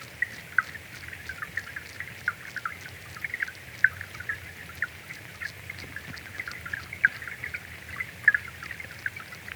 Shallow water at the edge of Digley Reservoir. Thousands of wriggling tadpoles.